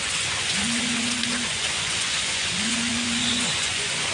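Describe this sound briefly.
Heavy rain pouring down onto pavement and parked cars, a steady hiss.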